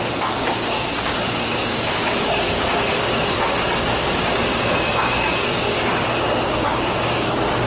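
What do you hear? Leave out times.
1993 Sakurai SC 102 DX screen-printing press line running steadily in production: a constant mechanical din with a steady hum and hiss and faint ticking from the press cycling.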